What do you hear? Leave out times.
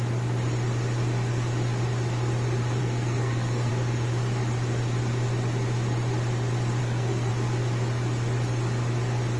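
Steady low electrical hum with an even hiss over it, unchanging throughout, from a running household appliance.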